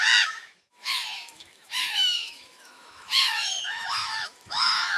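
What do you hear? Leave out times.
Seabirds calling in a colony with repeated harsh squawks.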